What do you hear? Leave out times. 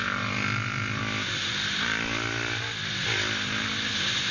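Single-cylinder four-stroke Yamaha sport quad engine accelerating hard through the gears.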